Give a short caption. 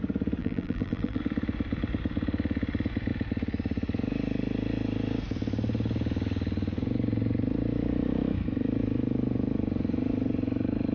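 Motocross bike engine running at low speed, heard close up from an onboard camera, its note shifting up and down with the throttle.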